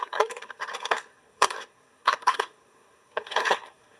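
Loose metal screws and bolts clinking and rattling against each other in a plastic tub as a hand rummages through them, in four short bursts of jangling.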